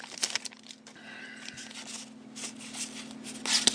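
Foil booster pack wrapper crinkling and rustling as it is handled, in a few short bursts, the loudest near the end.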